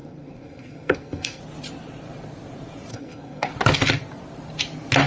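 A series of short, irregular clicks and taps from hands handling small objects on a desk, with a brief flurry about four seconds in and the loudest click just after five seconds.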